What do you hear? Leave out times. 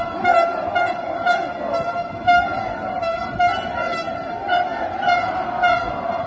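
Horns blowing held, steady tones over a marching crowd.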